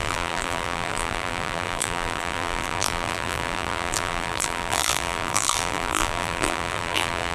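Scattered sharp crunches and mouth clicks of chewing crisp fried fish, the loudest a little past the middle.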